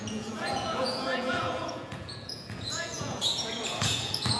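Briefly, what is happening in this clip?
A basketball bouncing on a hardwood gym floor, with echoing voices from players and spectators in a large hall.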